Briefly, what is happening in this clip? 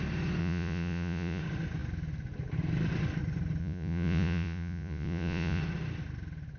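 1972 Honda CT90's small single-cylinder four-stroke engine running on its first start after being revived from non-running, revved up several times.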